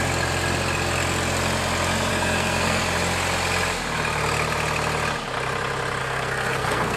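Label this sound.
tractor engine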